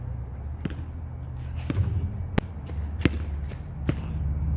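Basketball bouncing on an outdoor asphalt court: about five sharp, unevenly spaced bounces over a steady low rumble.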